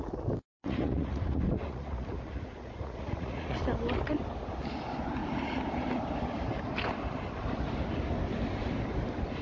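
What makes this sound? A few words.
wind noise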